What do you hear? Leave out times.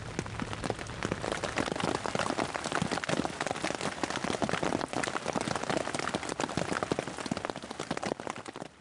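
Rain falling on a tent's rainfly.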